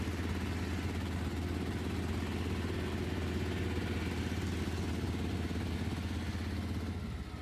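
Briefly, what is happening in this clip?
A small boat's engine runs steadily with a strong low hum as the boat pushes through thick water hyacinth, the heavy load making it hard to move forward.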